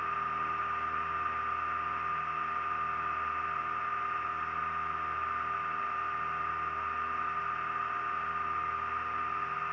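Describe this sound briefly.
The Piper Turbo Aztec's twin turbocharged piston engines and propellers droning steadily, heard inside the cabin, with a steady high whine over the low drone.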